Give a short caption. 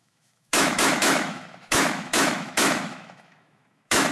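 AR-15 rifle in .223 fired semi-automatic.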